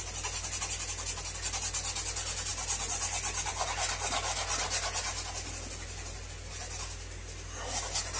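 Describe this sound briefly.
2B graphite pencil scratching on sketchbook paper in quick back-and-forth strokes, laying down an even layer of shading.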